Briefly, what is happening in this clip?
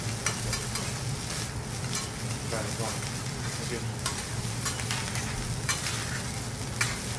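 Food frying on a teppanyaki griddle: a steady sizzle with the sharp clicks and clacks of metal spatulas working on the hot plate, over a low steady hum. Late on, just after a sharp clack, the sizzle turns louder and brighter.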